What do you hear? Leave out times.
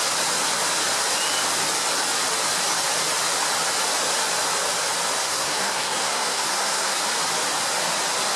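Steady outdoor background hiss, even and unbroken, with a faint steady high whine running through it.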